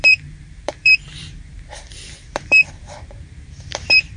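Autel MaxiTPMS TS408 handheld TPMS tool giving four short, high beeps as its buttons are pressed, each beep right after a button click. The third beep is the loudest.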